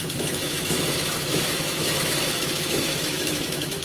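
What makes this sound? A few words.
sewing machine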